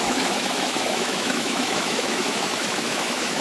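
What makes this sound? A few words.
hoe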